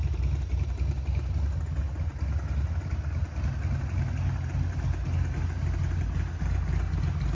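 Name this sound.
motorcycle engine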